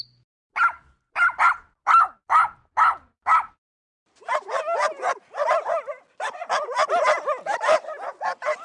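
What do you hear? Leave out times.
A run of different animal sounds cut one after another: a short low growl first.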